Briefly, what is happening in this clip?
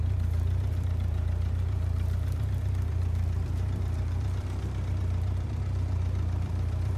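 Ford 8N tractor's four-cylinder flathead engine running with a steady, deep drone while the tractor drags chained logs.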